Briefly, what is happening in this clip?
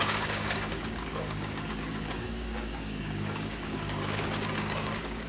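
2015 Volvo EC18C mini excavator's small diesel engine running steadily under load, with a rush of hydraulic noise that rises and falls as the machine tracks and swings.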